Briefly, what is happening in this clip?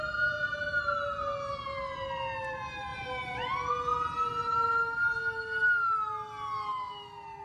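Fire engine siren wailing.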